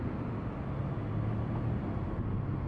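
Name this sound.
boat engine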